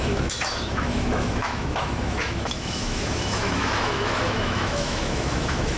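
Rice paddle and small square rice mold knocking and scraping as seasoned rice is scooped from a steel pot, packed and pressed out onto the omelets: a few sharp clicks in the first few seconds. Under them runs a steady low stall hum with background voices.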